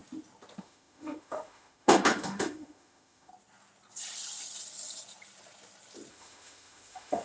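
A quick clatter of knocks at the stove a little over one and a half seconds in, then eggs sizzling in a hot frying pan: a sudden bright hiss about three and a half seconds in that eases to a softer, steady sizzle.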